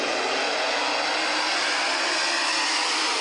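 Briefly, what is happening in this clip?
A field of dirt late model race cars' V8 engines running together as the pack circles the dirt oval before the green flag, engine notes rising and falling as the cars pass.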